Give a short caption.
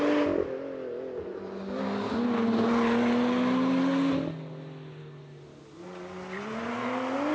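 Lotus Exige Sport 350's supercharged V6 accelerating hard on a tarmac rally stage.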